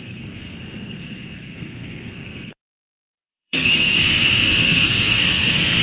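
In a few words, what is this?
ambient noise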